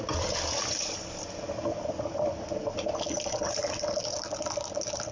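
Hot water poured into a steel pot of semolina roasted in ghee with brown sugar, for suji halwa. The water bubbles and crackles against the hot mix in a fine, continuous texture of small pops.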